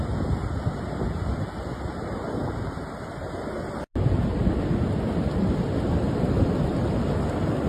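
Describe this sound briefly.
Ocean surf breaking on a beach, with wind buffeting the microphone as a steady rushing noise.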